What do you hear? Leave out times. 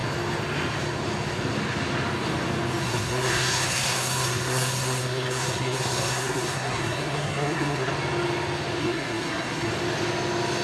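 Loaded coal hopper cars rolling steadily past on the upgrade. The steel wheels squeal against the rails in several steady high tones over a continuous low rumble.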